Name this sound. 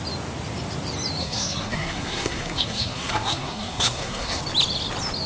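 bird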